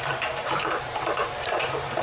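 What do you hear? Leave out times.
Irregular light clicks and ticks of stiff wires and a plastic relay socket being handled while a wire is fed into a terminal.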